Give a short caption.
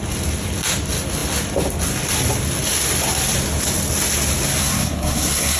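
A plastic bag rustling as a patient monitor is slid out of it and handled, with scattered knocks and clicks.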